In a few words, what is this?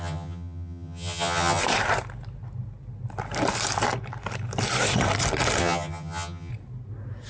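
zipper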